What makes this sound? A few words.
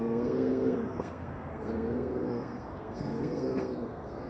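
pigeon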